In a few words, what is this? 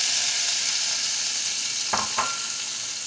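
frying vegetables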